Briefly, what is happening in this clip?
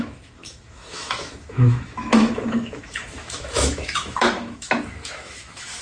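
Spoons clinking and scraping against ceramic bowls on a metal serving tray, with eating sounds between the clicks.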